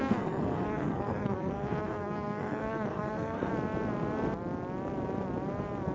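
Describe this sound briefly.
Parrot Disco fixed-wing drone's electric motor and rear pusher propeller whining in flight.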